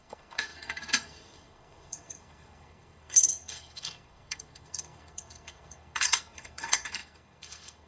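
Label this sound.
metal parts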